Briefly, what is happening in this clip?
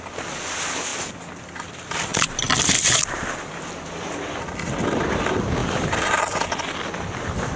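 Skis swishing through deep powder snow.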